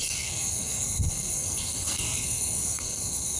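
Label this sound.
water splashing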